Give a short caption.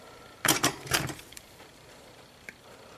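Small handling sounds at a workbench.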